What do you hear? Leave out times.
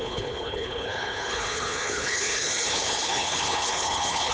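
Simulated diesel engine sound from a DIY Arduino sound module playing through the small speaker of a 1/16-scale WPL B36 Ural-4320 RC truck, with the whine of its electric drive.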